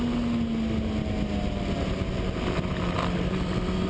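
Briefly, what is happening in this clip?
Motorcycle engine running under way, heard from on the bike over a heavy rush of wind on the microphone.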